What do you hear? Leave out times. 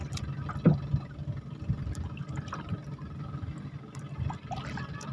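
Water sloshing and dripping around a small fishing boat, over a low steady hum, with a few scattered light clicks.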